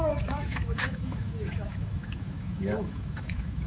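Insects trilling in a high, steady, fast even pulse over a low rumble.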